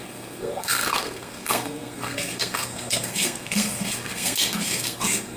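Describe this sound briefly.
Dry fried snacks crunching: crumbled dry noodles and corn-stick snacks being chewed and picked at by hand on a steel plate. It is a steady run of sharp crackles and clicks.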